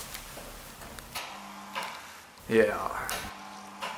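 Small electric motor of a scale model of the Leviathan telescope whining faintly as it raises the model's tube. It starts about one and a half seconds in and cuts off about two seconds later.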